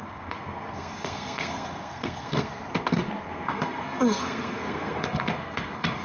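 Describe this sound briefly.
Fireworks going off in the distance.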